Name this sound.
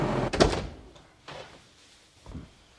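engine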